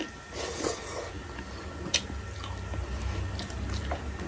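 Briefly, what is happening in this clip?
Close-miked eating: wet chewing, mouth smacks and slurps, with fingers mixing rice on a plate and small sharp clicks throughout.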